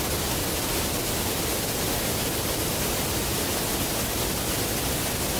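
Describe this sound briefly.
Steady, even hiss with no knocks, calls or other distinct sounds in it.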